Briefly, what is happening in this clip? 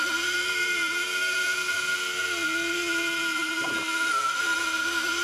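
CNC mill spindle running with an end mill cutting hardened steel under mist coolant.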